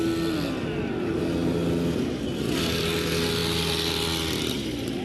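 Small engines of children's mini ATVs and mini motorbikes running: a steady drone whose pitch rises and falls a few times as they ride about.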